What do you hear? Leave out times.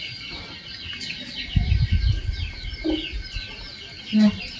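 Small birds chirping steadily in the background, a dense run of quick, repeated high notes.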